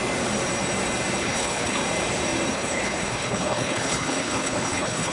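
Steady rumble and hum of an electric locomotive at the platform, with several thin, steady high-pitched whines, over the murmur of a crowd in an underground station.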